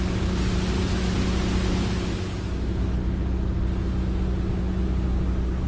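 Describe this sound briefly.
Boat's outboard motor running steadily under way, with rushing wind and water noise.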